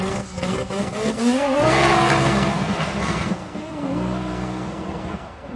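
A Subaru Impreza WRX STI and an Audi quattro launching off a drag-strip start line: the engines rev hard and climb in pitch, loudest about one and a half seconds in with tyre squeal as the tyres spin, then the pitch drops back at each upshift as they pull away.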